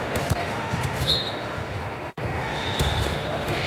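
Large echoing gym during a volleyball match: a low murmur of distant voices, a few sharp knocks of a ball on the hard court in the first second, and brief sneaker squeaks on the floor. The sound cuts out for a split second just past the middle.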